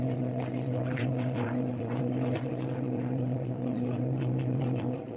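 Steady low hum of an appliance running in the room, with faint soft rubbing of hands spreading lotion on the legs.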